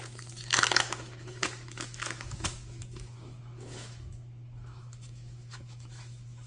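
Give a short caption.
A Lord of the Rings TCG Mount Doom booster pack wrapper being crinkled and torn open by hand.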